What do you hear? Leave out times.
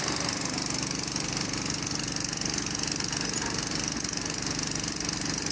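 Engine running steadily at an even speed: a constant drone with a steady hiss above it.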